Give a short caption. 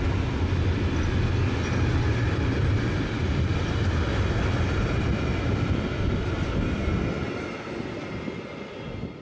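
Container flat wagons of a long intermodal freight train rolling past on electrified track, a steady loud rumble and clatter of wheels on rail.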